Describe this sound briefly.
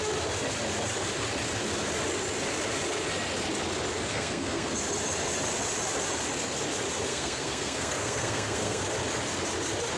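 Hopper cars of a Norfolk Southern coal train rolling past close by, their steel wheels clattering steadily on the rails. A high hiss swells and fades a few times over the run.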